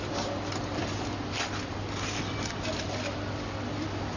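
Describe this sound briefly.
Scattered footsteps and scuffs of sneakers on concrete and stone grave edges, with a few sharp knocks, over a steady low hum.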